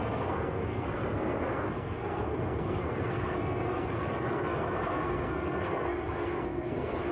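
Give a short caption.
Boeing 787-9 Dreamliner's jet engines running, a loud steady rush with a hum that slowly sinks in pitch.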